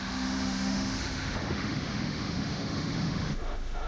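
Bass boat's outboard motor running at speed, a steady engine hum under the loud rush of spray off the hull and wind on the microphone. About three and a half seconds in it cuts off abruptly to a quieter scene where a voice begins.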